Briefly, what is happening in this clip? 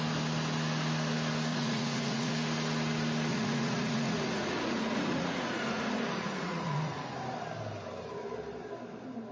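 Lotus table saw motor and blade running steadily at full speed.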